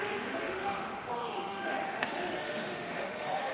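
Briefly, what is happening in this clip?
Indistinct voices of players and referees chattering, echoing in a large gym hall.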